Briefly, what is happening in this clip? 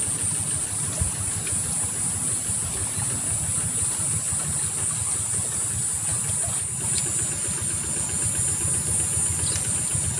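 A high insect chorus trilling in an even, pulsing rhythm over a steady low rumble like a distant engine running, with a couple of faint clicks.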